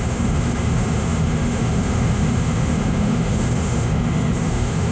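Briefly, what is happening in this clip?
Steady background machine noise: a continuous low hum with a hiss that swells and fades now and then in its highest register.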